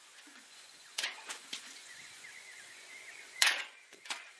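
Balls thrown in quick succession hitting drink cans and knocking them off a plank: about five sharp knocks and tinny clatters, the loudest a little past halfway.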